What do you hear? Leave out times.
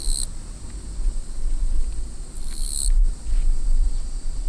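Summer insects calling: a steady high-pitched drone.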